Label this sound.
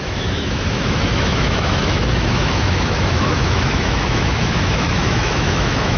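rushing noise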